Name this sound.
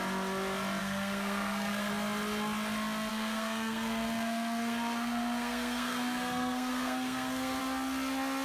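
car engine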